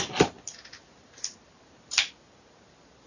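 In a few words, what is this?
scissors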